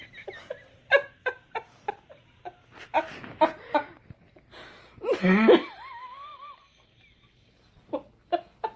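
A woman's stifled laughter in a run of short, breathy bursts, with a louder, drawn-out squeal about five seconds in, a short lull, and more bursts near the end.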